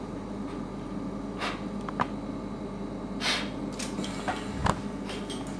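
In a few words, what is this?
dog breathing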